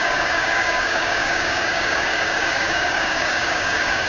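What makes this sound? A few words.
hair dryer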